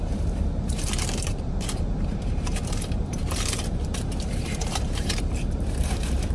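Aluminium foil crinkling and rustling in short, irregular bursts as a foil-wrapped tamale is picked apart with a plastic fork, over a steady low hum.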